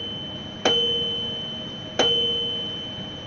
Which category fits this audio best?
Sound effects > Objects / House appliances